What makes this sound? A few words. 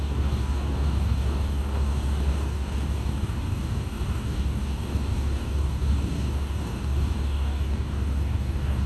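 diesel truck engine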